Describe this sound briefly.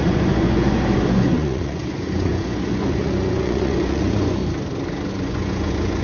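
TCM forklift engine running as it carries a heavy crate.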